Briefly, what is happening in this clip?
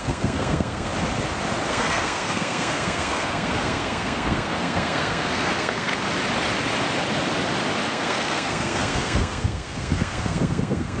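Ocean surf washing onto a beach in a steady roar of noise.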